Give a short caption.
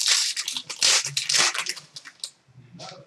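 Trading-card pack wrapper being torn open and crinkled by hand: a run of short, scratchy rips and rustles.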